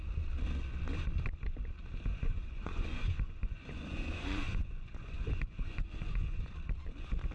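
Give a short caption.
Dirt bike engine revving up and falling back again and again as the rider accelerates and shifts through the gears, heard from a handlebar-mounted camera, with a steady low rumble and knocks and rattles from the bike over rough ground.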